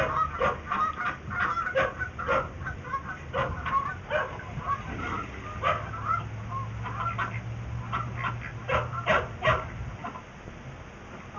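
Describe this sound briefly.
Geese honking: a flock calling over and over in short honks, played through a television's speakers.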